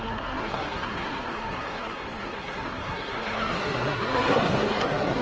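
Steady noise of sea water and wind on the microphone, growing louder about four seconds in.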